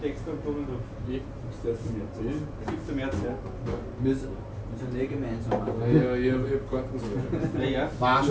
Alt-Urfahr, Linz, Österreich - sonnenstein-buffet
sonnenstein-buffet, linz-urfahr